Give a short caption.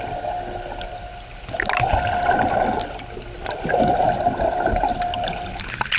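Heard underwater just below the surface: the steady whine of a boat's engine and propeller carried through the water, fading in and out, broken by bubbly gurgling and several sharp splashes as the camera breaks and re-enters the surface.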